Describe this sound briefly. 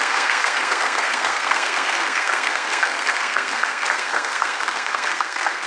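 Audience applause.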